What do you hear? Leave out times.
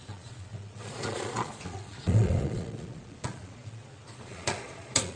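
Workbench handling noise: hands moving wires and a thin probe give light clicks, taps and rustles.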